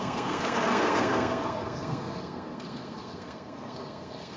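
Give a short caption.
A vehicle passing close by on the road.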